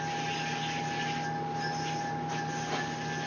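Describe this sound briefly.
A Duncan Barracuda metal yo-yo spinning on its string during tricks.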